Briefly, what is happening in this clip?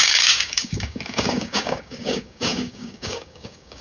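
A cardboard perfume tube being handled and opened: irregular scraping, rubbing and tearing noises as its seal sticker is slit with a pointed tool.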